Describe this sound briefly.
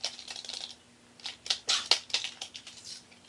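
Cosmetics packaging being handled and opened by hand: an irregular run of sharp clicks, crinkles and rustles.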